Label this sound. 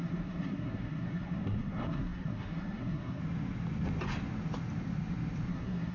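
cordless driver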